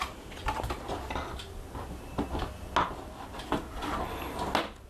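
Rigid plastic cupboard side panel being set and pressed into the moulded plastic base: a string of light plastic knocks and clicks, the sharpest about three seconds in and another near the end as the panel snaps into place.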